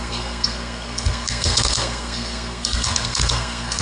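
Computer keyboard typing: two short runs of quiet keystrokes, one about one and a half seconds in and another around three seconds in.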